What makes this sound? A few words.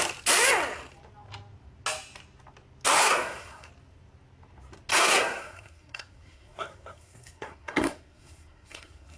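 impact wrench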